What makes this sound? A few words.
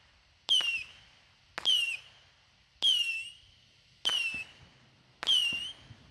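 firework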